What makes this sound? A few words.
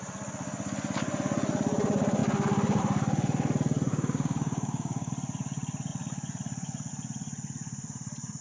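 engine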